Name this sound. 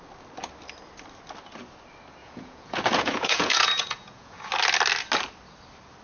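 air filter housing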